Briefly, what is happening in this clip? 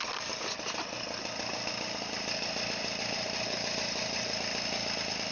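A 25cc two-stroke string-trimmer engine, converted for RC aircraft use and fitted with its stock muffler, running at a steady speed without revving.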